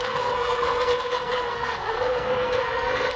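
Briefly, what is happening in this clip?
Several electric RC racing boats running at speed, their motors and propellers making a steady whine that wavers slightly over a hiss.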